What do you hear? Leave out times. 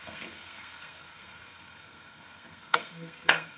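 Snails in their shells sizzling in a hot wok as they are stirred with a coconut-shell ladle, which makes no scraping on the pan. Over the steady sizzle the shells clack a few times.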